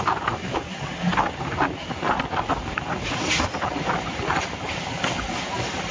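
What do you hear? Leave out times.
Electric suburban EMU train running on the rails, heard from its open doorway: a steady rumble with irregular clicks and rattles throughout.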